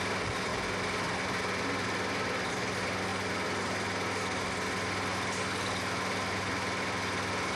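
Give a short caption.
Film projector running, a steady mechanical whirr with a constant hum.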